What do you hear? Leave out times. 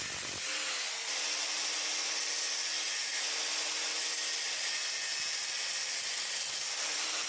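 Angle grinder with a cut-off disc running and cutting through the sheet-steel drive bay cage of a rack-mount server case. The steady grinding noise carries a motor whine that sags and recovers a few times.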